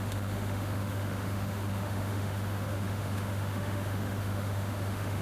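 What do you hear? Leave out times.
A steady low machine hum with an even hiss behind it, unchanging throughout.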